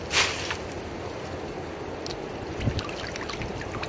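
Water splashing and trickling as a soaked muskrat is lifted out of a submerged wire colony trap, with one brief splash about half a second in, then a low trickle.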